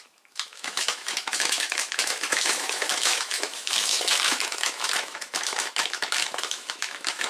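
Plastic snack bag crinkling and crackling as it is handled and pulled open, a dense run of crackles starting about half a second in.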